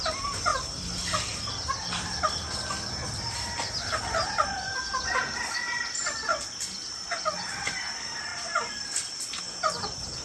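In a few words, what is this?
rooster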